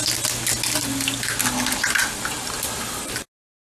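Eggs frying in oil in a nonstick skillet with dried minced onion and garlic: scattered sharp crackles and pops over a low steady hum, cutting off suddenly about three and a half seconds in.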